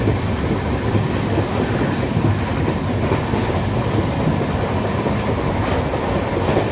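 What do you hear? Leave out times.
Express passenger train coach running fast, its steel wheels rumbling and clattering over the rails, heard from an open coach door.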